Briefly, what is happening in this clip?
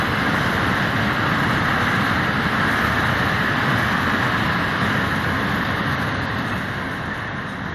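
Freight train of open goods wagons rolling past close by, a steady loud noise of steel wheels on the rails.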